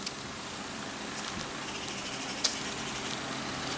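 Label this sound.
vehicle engine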